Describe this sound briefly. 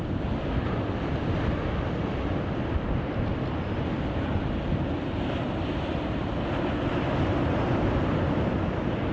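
Rough surf breaking and washing steadily, with wind buffeting the microphone into a dense low rumble that swells and eases a little.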